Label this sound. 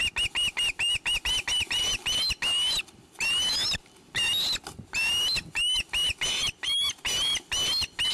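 osprey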